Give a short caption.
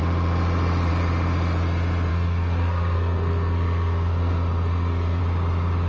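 John Deere New Generation tractor engine running steadily under load, pulling a disk harrow across a worked field, a constant low-pitched drone with no change in speed.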